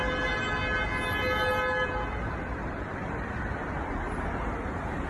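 Car horns sounding in one long held blast that stops about one and a half seconds in, leaving the steady noise of street traffic.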